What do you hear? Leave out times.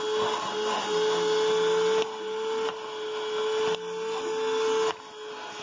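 Vacuum cleaner running steadily on a car's floor carpet, a continuous motor whine over the suction noise.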